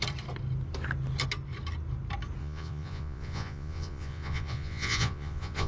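Irregular small clicks and taps as a D1S xenon bulb is pushed and worked into its seat in a BMW F30 headlight housing, metal retaining bracket and plastic knocking together, over a steady low hum.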